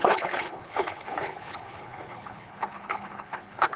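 Plastic five-gallon buckets being dipped into a shallow creek and filled: splashing and sloshing water, loudest in the first second, with a few sharp knocks of bucket and handle later on.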